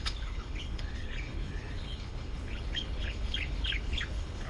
Botanischer Garten, Philosophenweg, Oldenburg - roosters, pidgeons, a water pump
Oldenburg, botanical garden, a place in the shadow behind the bird house, between a aquarium with an Axolotl and the birdhouse. Two roosters communicating.
(Sony PCM D50, Primo EM172)
Oldenburg, Germany